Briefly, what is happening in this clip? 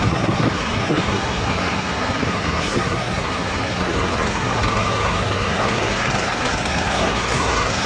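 Congested road traffic: the engines of idling and creeping buses, vans and cars, with car horns honking.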